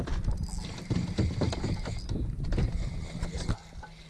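Handling noise: a jacket sleeve and hand rubbing and bumping against a body-worn camera's microphone, with irregular knocks and one sharp knock a little under three and a half seconds in, after which it stops.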